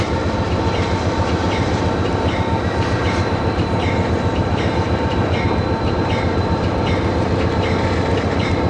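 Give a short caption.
Amtrak P40-8 diesel locomotive running, heard from inside its cab: a steady engine and running-gear rumble with a regular ticking.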